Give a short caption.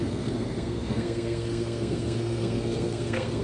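Hydraulic power unit of a stainless steel scrap baler running with a steady hum while the ram pushes a compressed bale of stainless turnings out of the ejection door.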